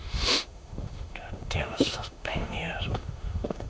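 Whispering: hushed, breathy speech from a person close by, with a short hiss of breath about half a second in.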